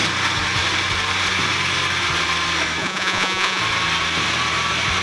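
Cuisinart countertop blender running steadily at speed, pureeing peaches and simple syrup into a smooth puree.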